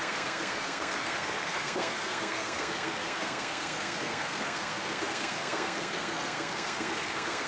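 A steady hiss like heavy rain falling.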